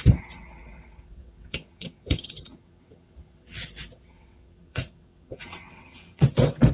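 Hand ratchet clicking in short runs, with a few louder metal knocks near the end, as bolts on an outboard engine block are tightened.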